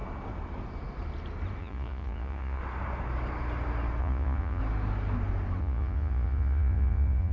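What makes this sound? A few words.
vehicle engine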